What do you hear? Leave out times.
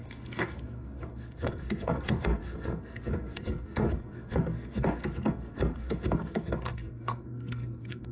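Hand-pressed plunger food chopper chopping onion in its glass jar.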